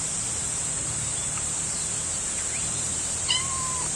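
A kitten gives one short, high meow about three and a half seconds in, its pitch sliding slightly down. Steady high-pitched insect buzzing runs underneath.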